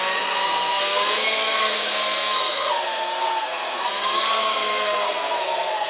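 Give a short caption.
A 70 mm electric ducted fan running steadily, a continuous whine whose pitch dips briefly and comes back several times.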